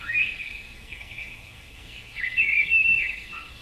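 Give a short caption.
A songbird singing.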